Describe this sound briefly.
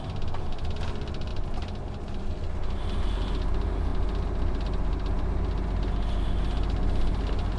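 Heavy truck running, a steady low engine rumble with a haze of road or wind noise over it.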